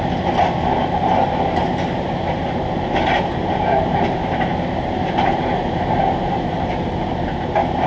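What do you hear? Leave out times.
Steady machine rumble from construction equipment, with scattered sharp metal clicks and knocks.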